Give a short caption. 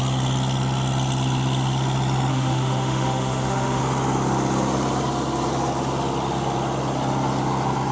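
A Kubota MU4501 tractor's four-cylinder diesel engine runs steadily under load while driving a six-foot Shaktiman rotavator through dry soil.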